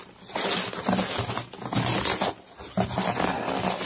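A cardboard shipping box handled and turned over by hand: irregular rustling and scraping of cardboard in short bursts.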